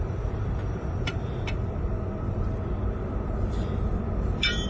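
Light metal clicks and taps as a cylinder liner is worked into a tractor engine block's bore, with a sharper ringing metal clink about four and a half seconds in, over a steady low rumble.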